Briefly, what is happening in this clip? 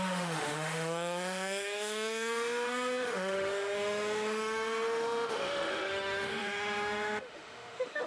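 Lada 2101 rally car's four-cylinder engine revving hard under acceleration.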